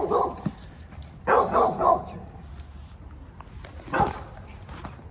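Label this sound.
dog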